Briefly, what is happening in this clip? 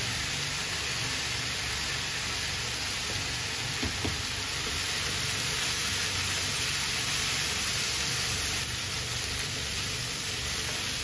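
Chikuwa and chopped vegetables frying in oil in a frying pan: a steady sizzle, with a few sharp clicks of the utensil against the pan as the food is turned.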